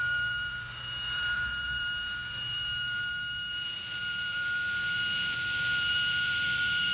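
Grizzly table saw running with a steady high whine over a low motor hum, its blade being raised up through a new MDF zero-clearance insert to cut the blade slot; a hissy cutting noise grows from about halfway through.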